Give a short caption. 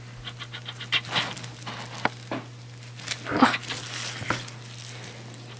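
Bubble wrap pressed under fingertips: scattered sharp pops with plastic crinkling between them.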